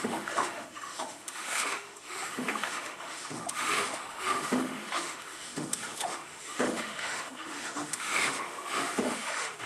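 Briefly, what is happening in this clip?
Wooden rowboat being rowed: oars dipping and splashing in the river at an irregular pace, with water lapping and small knocks from the boat.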